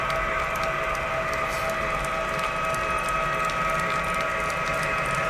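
O scale model train cars rolling past on their track: a steady whining hum with light, irregular clicks from the wheels.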